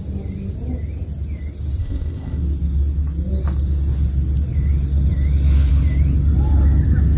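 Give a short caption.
Outdoor ambience. Scattered faint clicks and knocks fill the first part.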